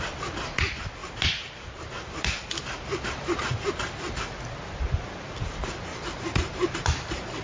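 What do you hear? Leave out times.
Hatchet striking a piece of wood on a chopping stump: a dozen or so sharp knocks in uneven groups, with fine scraping and rasping of wood between them.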